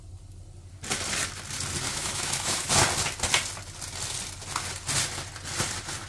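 Plastic bag of Yorkshire puddings being handled and opened: the packaging crinkles and rustles, with a few sharper crackles. It starts about half a second in.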